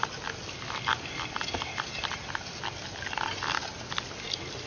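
Wire whisk stirring a thin milk-and-egg pudding mixture in a glass bowl: faint, irregular clicks and scrapes of the wires against the glass, several a second.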